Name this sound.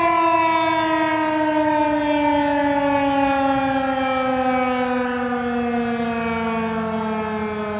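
tornado siren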